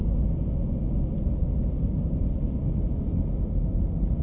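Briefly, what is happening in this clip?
Airbus A319 cabin during the takeoff roll: the CFM56 jet engines spool up to takeoff thrust.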